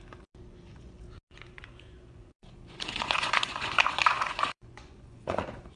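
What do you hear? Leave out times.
Short knife cuts through a strawberry on a plastic cutting board.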